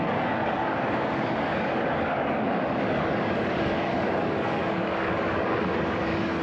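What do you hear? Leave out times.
Boeing 777 jet engines: a steady, loud roar as a 777 begins its takeoff roll.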